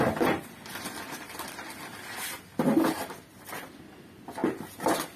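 Clear plastic packaging bags crinkling and rustling as they are handled, in a few short bursts.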